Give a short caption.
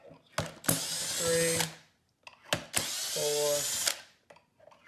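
Cordless drill with a screwdriver bit backing screws out of a robot vacuum's plastic underside.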